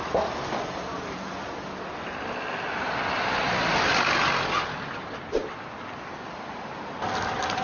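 Street traffic: a vehicle passes, its sound swelling and then fading around the middle. There are a few sharp knocks near the start and another a little past halfway.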